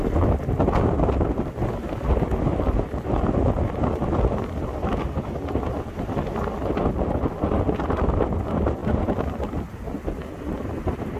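Wind buffeting the microphone of a camera in a moving car: a loud, uneven rumble that surges and eases.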